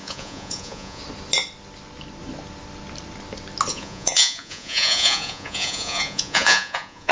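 A spoon on a ceramic plate: one sharp clink about one and a half seconds in, then a busier run of clatter in the second half, ending with a few knocks of china on china as the plate is set down on another plate.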